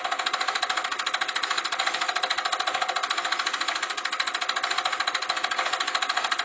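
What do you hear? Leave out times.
Sankyo Dualux 1000 8mm film projector running, its mechanism making a rapid, even clatter over a steady hum.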